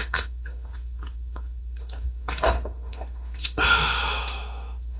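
Someone drinking juice from a glass jar: small mouth and swallowing sounds, a sharp knock about halfway through, and a brief rasping sound about a second later.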